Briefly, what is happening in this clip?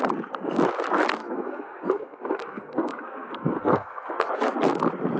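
Water splashing and sloshing in a pool, with many irregular splashes.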